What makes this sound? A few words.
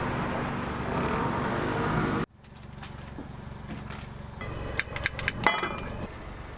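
frying pan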